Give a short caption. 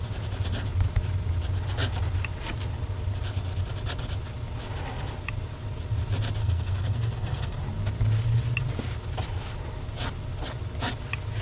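TWSBI ECO fountain pen's steel nib scratching faintly across Clairefontaine paper as it writes cursive, in many short irregular strokes and ticks, over a steady low room rumble.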